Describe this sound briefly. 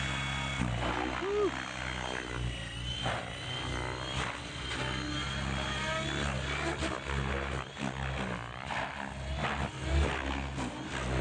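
Radio-controlled helicopter running in flight.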